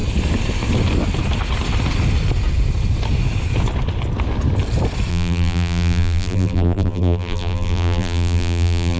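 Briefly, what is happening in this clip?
Wind buffeting the microphone over the steady rumble of a mountain bike's tyres on a gravel trail, with frequent short rattles and knocks from the bike over bumps.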